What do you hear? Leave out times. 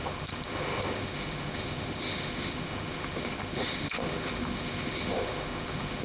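Close-miked chewing of a sausage in a bun with peppers and onions, soft and wet, broken by a few sharp clicks.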